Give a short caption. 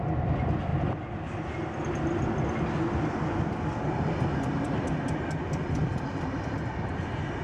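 Diesel freight locomotive passing close by at low speed: engine running, with wheels clacking over rail joints and squealing.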